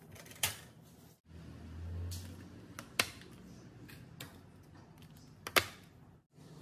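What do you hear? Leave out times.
Aluminium foil baking tins and their plastic lids being handled on a hard countertop: a few sharp clicks and knocks, three loud ones spread through, over faint room noise.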